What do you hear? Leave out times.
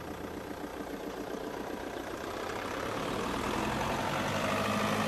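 A car driving past on an open road.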